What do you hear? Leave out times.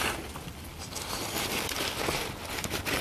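Fabric carry case rustling as a folded metal camping-table leg frame is worked down into it, with a few sharp clicks of the frame knocking.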